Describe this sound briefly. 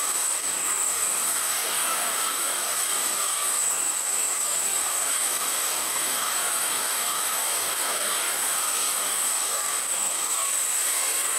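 Homemade turbocharger-based turbojet engine running loudly on LPG and kerosene, a steady rush with a high turbine whine.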